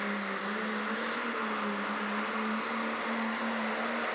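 Turbocharged diesel Pro Stock pulling tractor running at full throttle under load as it drags the weight-transfer sled, a loud, steady, held engine note. The note dips briefly near the end.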